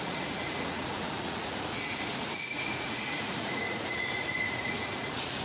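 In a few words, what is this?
cardboard box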